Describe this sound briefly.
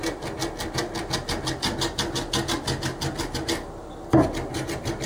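One-handed mezzaluna rocking-blade knife mincing curly parsley in a hollowed chopping bowl.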